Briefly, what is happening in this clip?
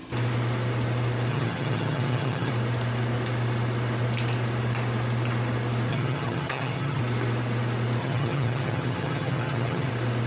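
Chickpeas sizzling in hot olive oil in a skillet, over a steady low hum.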